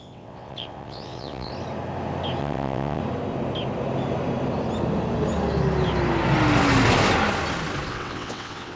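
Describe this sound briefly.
Birds chirping throughout.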